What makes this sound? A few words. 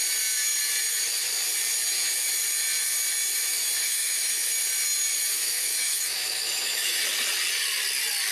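angle grinder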